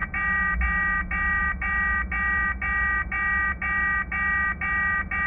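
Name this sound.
crossing bell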